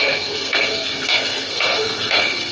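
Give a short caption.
Finely chopped onion sizzling as it falls into hot oil in a frying pan.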